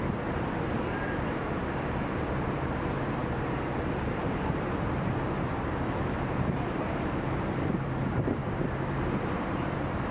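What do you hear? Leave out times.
Steady machinery noise from the self-unloading freighter M/V American Spirit as its conveyor boom swings back into place, with a low hum that cuts out and comes back a few times.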